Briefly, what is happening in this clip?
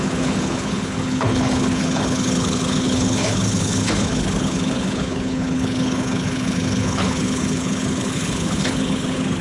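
Rear-load garbage truck's engine running with a steady hum while a recycling bin is emptied into the hopper. Scattered metallic clanks and knocks come from the bin and the packer.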